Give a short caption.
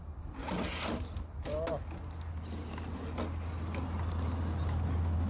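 Small electric motor and gearbox of an RC rock crawler whining in uneven spurts as it claws up a rock.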